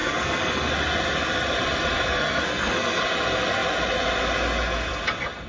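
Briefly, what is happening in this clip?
Handheld propane-mix gas torch burning with a steady hiss, heating the aluminium hub carrier to free a seized steel bush sleeve.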